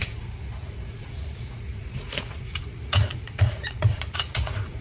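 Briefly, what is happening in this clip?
Rubber brayer rolling paint out across a gel printing plate.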